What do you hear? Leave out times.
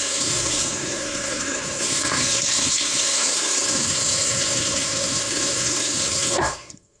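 Bathroom sink tap running steadily while water is splashed onto the face, with a few louder splashes.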